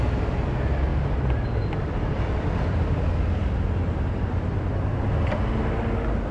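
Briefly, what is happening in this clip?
Motor scooter running through city traffic, its engine under a steady wash of road and traffic noise.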